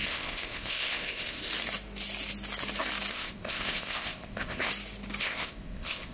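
Aluminium foil crinkling and crumpling in irregular rustles as hands unwrap a foil packet of food.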